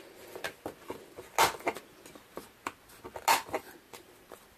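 Hand-held corner-rounder punch snapping through the corners of a laminated colour chart: two sharp snaps about two seconds apart, each followed by a lighter click as the punch is released, with faint handling rustle between.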